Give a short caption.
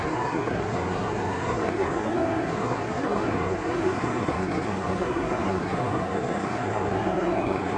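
Running noise of a Chuo Rapid Line electric train heard from inside the carriage, with several whining tones from the motors drifting slowly in pitch.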